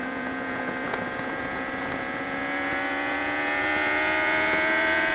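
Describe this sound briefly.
Honda VFR motorcycle's V4 engine running at speed, its pitch rising and falling slowly as the revs change through the curves. Crackly wind buffeting on the microphone runs throughout.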